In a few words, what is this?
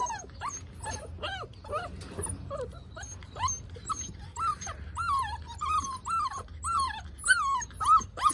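puppy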